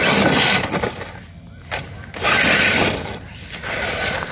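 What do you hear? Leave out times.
Traxxas TRX-4 RC crawler driven in repeated throttle bursts on gravel: its electric motor and gears whine up and down while the tyres scrabble and throw gravel.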